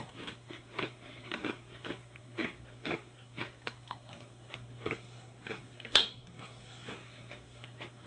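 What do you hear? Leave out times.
Golden Oreo sandwich cookie being bitten and chewed close to the microphone.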